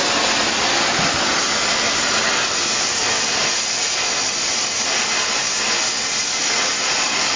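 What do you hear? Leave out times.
Hand hammer striking red-hot steel on an anvil while forging a drill bit: short runs of quick, ringing blows.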